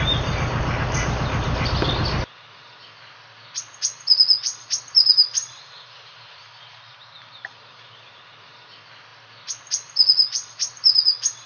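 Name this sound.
songbird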